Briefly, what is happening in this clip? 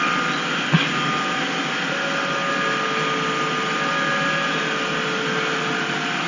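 Electric metro train at the platform.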